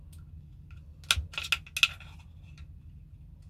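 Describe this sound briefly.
Scattered small clicks and taps of hard plastic and metal parts being handled, as the pistol grip of an ASG Scorpion Evo airsoft gun is worked loose and its motor wires are eased out through it.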